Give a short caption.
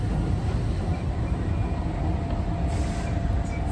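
Keihan electric train running along the track, heard from inside the front car: a steady low rumble of wheels and running gear, with a faint thin tone held above it.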